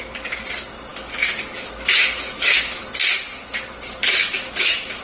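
Hand-twisted pepper grinder grinding peppercorns: a series of short, gritty crunching strokes, about two a second, starting about two seconds in.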